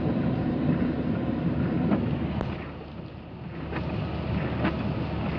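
Steady road and engine noise of a car driving, heard from inside the cabin, with one sharp click a little under halfway through.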